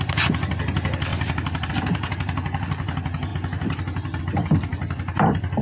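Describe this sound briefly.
An engine running steadily with a fast, even pulse, and a few light knocks.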